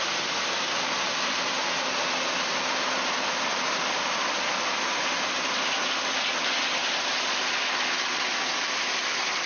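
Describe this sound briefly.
John Deere combine running as it harvests corn: a steady, even rushing noise of the machine working and stalks feeding through the corn head.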